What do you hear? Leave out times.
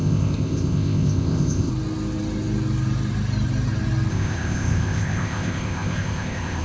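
Ferris Z1 36-inch stand-on mower's engine running steadily while mowing, its drone swelling and fading as the machine moves about the yard.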